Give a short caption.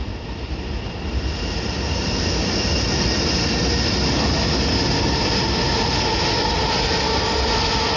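Freight train of tank wagons passing through the station on the near track: steady wheel-and-rail noise with a high, steady wheel squeal.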